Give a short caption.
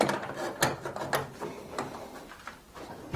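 Metal clicks and scraping as a motorcycle rear axle is lined up and slid through the chain adjuster and the rear wheel hub.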